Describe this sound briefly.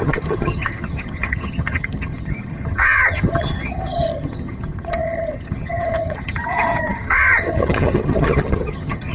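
A flock of house crows calling while they feed.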